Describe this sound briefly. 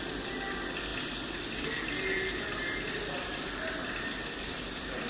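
Sesame, coconut and jaggery syrup sizzling steadily in a nonstick pan over the flame while being stirred with a spatula, as the syrup cooks down and the mixture thickens.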